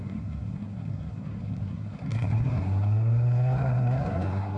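Full-size pickup truck's engine running steadily, then revved hard about two seconds in as its wheels spin in deep snow, with the hiss of snow being thrown. The revs dip briefly near the end and pick up again.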